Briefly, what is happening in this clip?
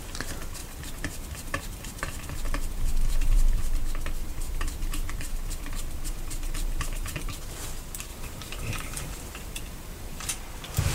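Irregular small clicks, taps and light scrapes of hands handling the iMac G3's CRT neck and yoke assembly and its wiring, with small screwdrivers and pliers being picked up and set down.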